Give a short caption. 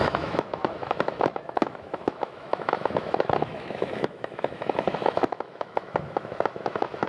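Aerial fireworks display in full barrage.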